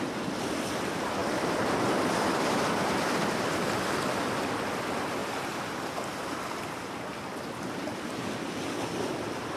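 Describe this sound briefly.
Ocean waves surging and washing in.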